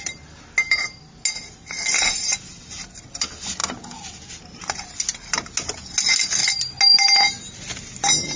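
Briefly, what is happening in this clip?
Ratchet with a 14 mm socket working loose a Chevrolet Aveo's front brake caliper bolts: bursts of ratchet clicking and metal-on-metal clinks, with quiet pauses between them.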